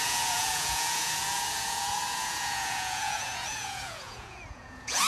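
Small quadcopter drone's propellers whining steadily, then winding down and stopping about four seconds in as it lands. A short loud rush of noise follows near the end.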